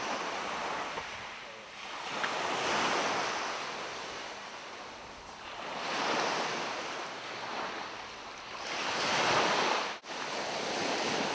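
Small waves washing onto a beach, the surf swelling and fading about every three seconds, with a brief break about ten seconds in.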